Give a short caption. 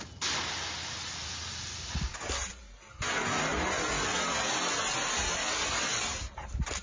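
Dry fallen leaves rustling and crunching as a dog leaps and burrows through a leaf pile.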